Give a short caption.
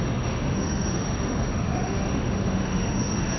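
Freight train's covered hopper cars rolling slowly past, steel wheels rumbling on the rails with a thin, high-pitched wheel squeal that comes and goes.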